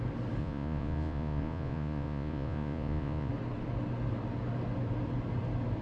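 A steady low hum over an even hiss, as from a fan or motor running, unchanging throughout.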